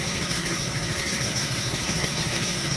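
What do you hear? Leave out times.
Foton dump truck's diesel engine running steadily.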